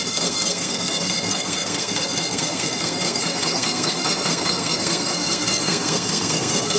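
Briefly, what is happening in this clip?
Small single-cylinder vertical steam engine (1.870-inch bore, 2-inch stroke) running steadily on steam from its wood-fired vertical boiler: a fast, even beat of exhaust chuffs over a hiss of steam. Its cylinder has just been lubricated with steam oil.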